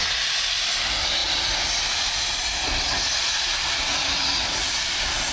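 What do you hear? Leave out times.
Steam locomotive blowing steam out of its open cylinder drain cocks, a loud, steady hiss over a low rumble.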